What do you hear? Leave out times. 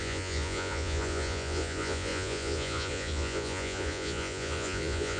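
Small shallow stream trickling over stones, a steady gentle water sound.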